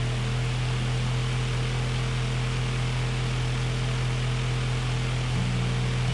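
A steady low hum with an even hiss over it, holding unchanged throughout.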